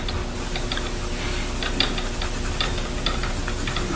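A coloured pencil making short shading strokes on paper: faint, irregular scratchy ticks, a few a second.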